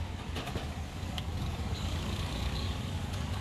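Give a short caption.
Street traffic noise.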